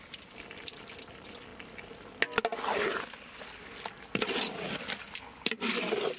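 Prawn masala cooking in a large pot: a low sizzle, then from about two seconds in, three louder wet, squelching stirring strokes about a second and a half apart as the salted prawns are turned over.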